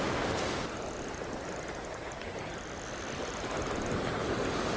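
Surf washing onto the beach, louder in the first second and then easing, with wind on the microphone. A spinning reel is cranked in under it, a faint high whir from about a second in.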